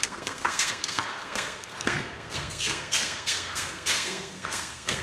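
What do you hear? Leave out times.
Hurried footsteps on a concrete floor.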